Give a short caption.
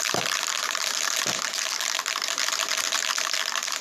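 ABRO aerosol spray paint can shaken hard.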